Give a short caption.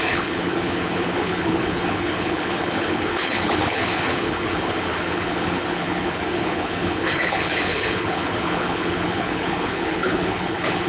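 Metal utensils clinking against a stainless steel bowl in a few short clatters, the first the loudest, over a faint steady low hum.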